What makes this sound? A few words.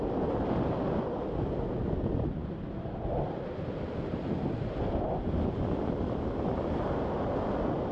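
wind noise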